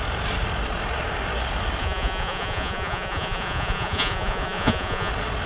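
A steady low rumble with a hiss above it, like a distant engine idling. About three and a half seconds in there is a short rattle of ticks, then a single sharp click about a second later.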